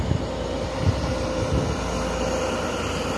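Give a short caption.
High Speed Train (InterCity 125) departing, its Class 43 diesel power car running under power with a steady drone and whine.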